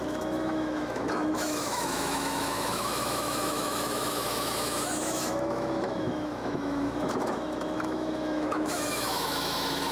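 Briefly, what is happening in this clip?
Japa 395 firewood processor running on a tractor PTO power pack: a steady engine-and-drive drone.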